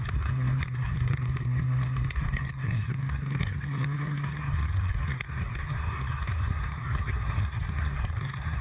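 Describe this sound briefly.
Yamaha FJR1300's inline-four engine running steadily while riding, overlaid with constant clicking and rattling from the camera mount shaking on the front fairing.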